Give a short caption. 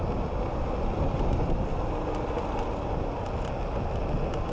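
Wind buffeting the microphone and tyres rolling on asphalt as a Speedway Mini 4 electric scooter is ridden at speed: a steady low rumble with scattered clicks and rattles over bumps.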